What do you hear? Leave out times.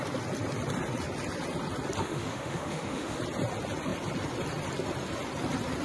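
Mountain stream rushing over boulders, heard close up: a steady rush of white water.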